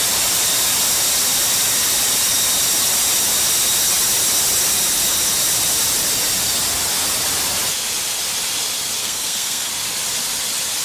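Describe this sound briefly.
Steady rush of wind and turbofan engine noise through the open paratroop door of a C-17 in flight.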